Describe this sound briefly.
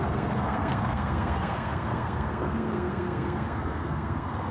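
Small-block Chevy 355 V8 idling steadily under the open hood, its top end freshly rebuilt, an engine the owner says has a small knock.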